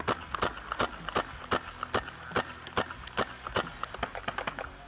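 Paintball markers firing a rapid string of sharp pops, about two or three a second.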